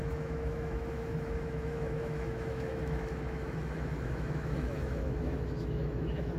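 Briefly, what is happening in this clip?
A car driving at a steady speed, heard from inside the cabin: a continuous rumble of engine and tyres on the road, with a faint hum that drifts slightly in pitch as the speed changes.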